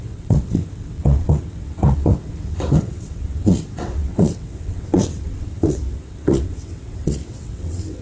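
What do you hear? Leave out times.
A run of soft, low thumps on a laminate floor, close to a microphone resting on that floor.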